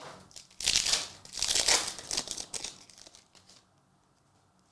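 Foil wrapper of a trading-card pack crinkling and tearing as it is ripped open by hand, in several rustling bursts that stop about a second before the end.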